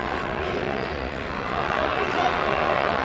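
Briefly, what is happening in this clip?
Arena crowd din at a basketball game, with a basketball being dribbled on the hardwood court and scattered voices from the stands.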